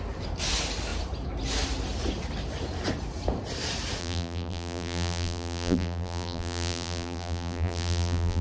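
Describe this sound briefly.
Loose hay rustling in repeated soft swishes as it is forked and tossed across a shed floor, with a few short, sharp bird chirps between.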